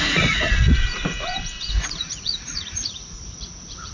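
A sudden rush of noise with thin ringing tones and a falling whine that fades over the first two seconds, with a low thud about a second in. Then small birds chirp briefly over quiet pond-side air.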